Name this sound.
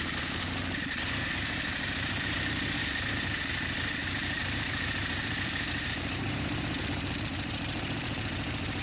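motorcycle engine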